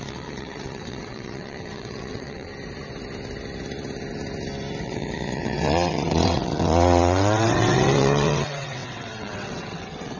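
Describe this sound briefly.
Two-stroke petrol brush cutter engine idling, blipped briefly a few times.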